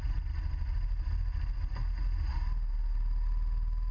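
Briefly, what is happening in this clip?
Motorcycle engine running with a steady low rumble and wind noise, picked up by a camera mounted on the moving bike.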